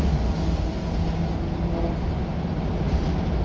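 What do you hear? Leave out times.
Scania L94UB single-deck bus heard from inside the saloon while on the move: its diesel engine drones steadily, the note shifting up and down several times, over road rumble with occasional knocks and rattles from the body and fittings.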